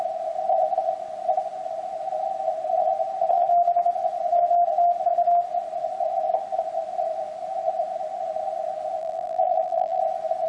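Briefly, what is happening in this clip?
Morse code (CW) signals on the 80-metre band heard through an Icom transceiver: several keyed tones at nearly the same pitch overlap into a continuous jumble that wavers in strength, never falling silent.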